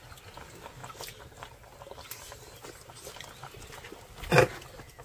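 People eating by hand: faint chewing, lip-smacking and handling of food, with one short, loud throaty grunt about four seconds in.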